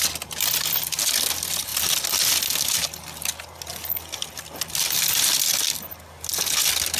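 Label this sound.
handling noise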